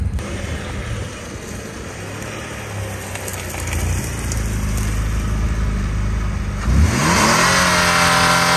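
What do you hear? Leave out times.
A smoking, crashed Hyundai SUV's engine running at low revs.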